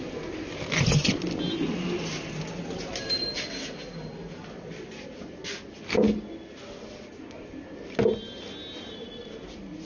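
Handling noise from spools of kite string being picked up and moved about: a rustle about a second in, a short clink with a ringing tone after three seconds, and two sharp, hollow knocks in the second half.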